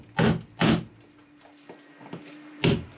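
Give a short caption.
Hammer blows driving fastenings into a wooden boat's hull planking.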